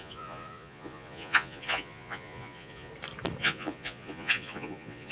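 Someone chewing a crunchy bite of food: irregular sharp crunches and clicks, roughly one or two a second.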